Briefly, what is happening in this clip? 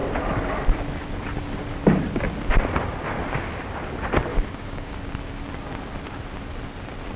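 Fistfight on the ground.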